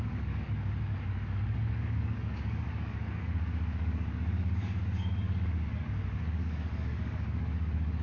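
Can-Am ATV engine pulling under gentle throttle as the machine climbs aluminium loading ramps into a pickup bed. The engine note comes up right at the start and then holds steady.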